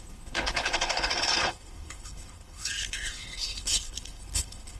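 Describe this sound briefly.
Small objects being handled.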